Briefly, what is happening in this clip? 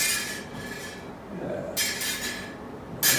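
Steel smallsword blades meeting and sliding along each other with a short metallic ring.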